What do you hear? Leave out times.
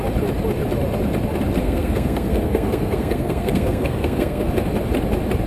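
A 110 hp Case steam traction engine running on a brake, its exhaust chuffing in a rapid, steady beat.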